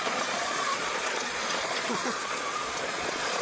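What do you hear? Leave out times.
Radio-controlled 4x4 truck spinning its wheels on a gravel driveway: a steady rush of flung gravel and dirt, with the motor's thin, wavering whine running over it.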